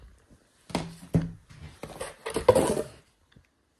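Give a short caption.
Shrink-wrapped album packages being handled and shifted against each other and a cardboard box: bursts of plastic rustling and rubbing, with a few sharp knocks.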